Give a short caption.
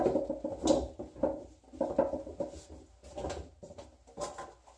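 Gloved hands scrubbing and rubbing a hard furniture surface in a shower stall, in irregular runs of short strokes with pauses between them.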